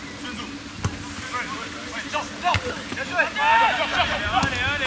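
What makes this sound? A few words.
referee whistle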